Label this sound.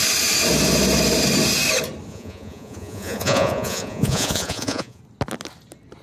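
drill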